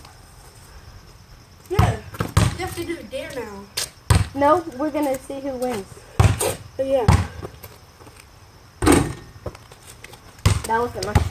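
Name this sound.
basketball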